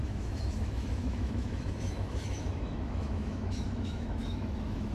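Freight train cars rolling past at speed: refrigerated boxcars and double-stack container well cars, with a steady rumble of steel wheels on rail. A few brief high wheel squeals rise over the rumble about halfway through and again near the end.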